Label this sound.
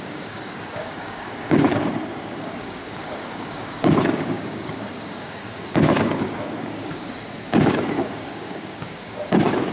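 fireworks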